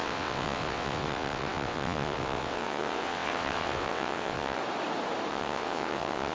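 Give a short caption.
Sea surf breaking and washing up a flat sandy beach.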